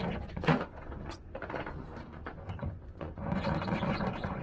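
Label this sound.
anchor chain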